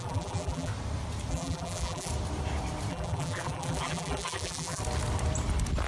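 Doberman pinscher whimpering faintly, with a brief thump about five and a half seconds in.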